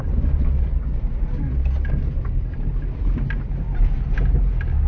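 Car driving on a dirt road, heard inside the cabin: a steady low rumble of engine and tyres, with scattered light knocks and rattles.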